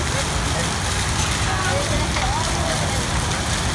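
Steady rushing of water from a pool's rock waterfall and fountain, with faint distant voices and a single click a little past halfway.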